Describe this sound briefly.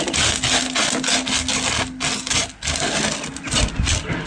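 Washed sapphire gravel rattling and scraping across a steel sorting table as hands push and spread it, in many quick uneven strokes.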